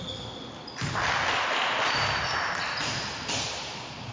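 Basketball bouncing on a hardwood gym floor during play, with sneakers squeaking in short high chirps. About a second in, a loud rush of noise starts and fades away over the next two seconds.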